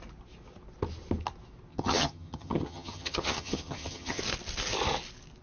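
Two light clicks of a plastic card case being set down, then plastic wrapping being torn and crinkled off a sealed trading-card box in irregular rips and rustles for about three seconds.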